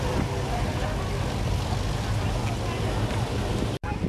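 Classic Pontiac station wagon's engine rumbling steadily as the car creeps past close by at parade pace, with a crowd chattering in the background.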